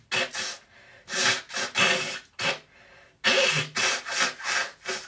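A woman blowing her nose in a series of short, forceful blows, about eight in two runs with a brief pause about three seconds in. Her congested nose is finally clearing, after it had been draining down the back of her throat.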